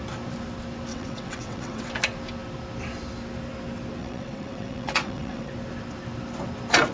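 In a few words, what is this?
ratchet wrench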